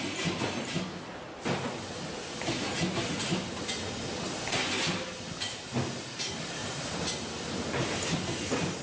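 Steady clattering machinery noise with frequent irregular metallic clanks and knocks from steel wire baskets being handled and worked at a pedestal spot-welding machine.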